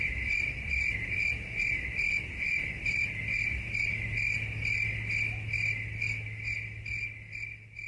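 Cricket chirping: evenly spaced high chirps, about two and a half a second, growing fainter near the end.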